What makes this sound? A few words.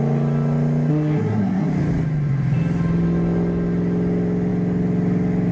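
car engine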